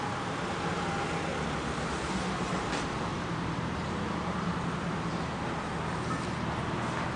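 Steady street ambience: road traffic running with a low, steady engine hum.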